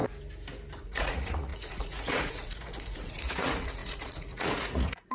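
Keys jangling on a keyring as a key is worked in a door lock, with a series of sharp metallic clicks and knocks from the lock and door.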